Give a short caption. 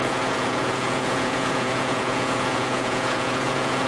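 Hydraulic power pack and pump running with a steady even drone, driving an H-beam hydraulic pile extractor's lifting cylinders as they pull a steel pile out of the ground under load.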